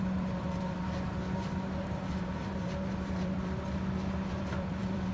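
New Holland FX48 self-propelled forage harvester chopping standing maize, its engine and cutting gear running at a steady hum, with a Ford 4000 tractor running alongside.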